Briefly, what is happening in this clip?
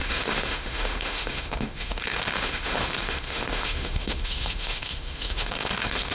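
Hands crushing and crumbling pressed-powder reforms into loose powder: irregular soft crunches and crumbles, with a few sharper cracks.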